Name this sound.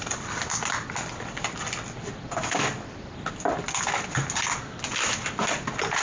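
snack wrapper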